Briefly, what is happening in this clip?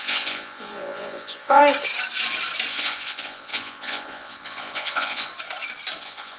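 Wire whisk scraping and clinking steadily against the bottom and sides of a stainless steel saucepan. It is stirring a milk, egg-yolk and sugar custard base as it cooks toward thickening.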